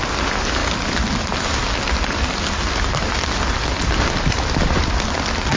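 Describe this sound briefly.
Footsteps crunching through wet leaves with light rain pattering.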